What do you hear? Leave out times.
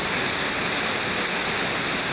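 A 45-foot waterfall pouring steadily over a rock ledge: a loud, even rush of falling water.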